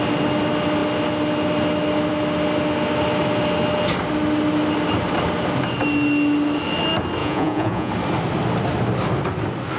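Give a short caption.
CCC Pak-Mor rear-loading garbage truck running its hydraulics: the cart tipper emptying a cart and the packer blade cycling, a steady whine over the engine with several metal clanks.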